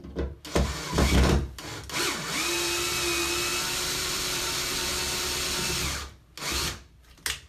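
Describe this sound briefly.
Cordless drill driving drywall screws through the drywall into a wooden backing block behind the hole.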